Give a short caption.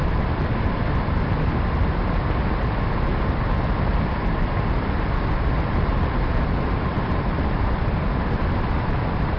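Wind rushing hard over a GoPro microphone on a biplane in flight, mixed with the steady drone of the biplane's engine.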